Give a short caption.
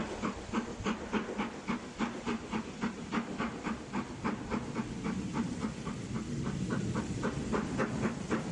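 LMS Black Five steam locomotive 45428 working a train, its exhaust chuffing in a steady rhythm over a constant hiss of steam.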